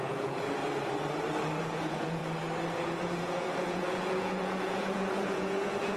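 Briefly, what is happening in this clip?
Inside a class 81 metro car on the move: the traction motors and gearing whine over the steady rumble of the running train, the whine rising slowly in pitch as the train gathers speed.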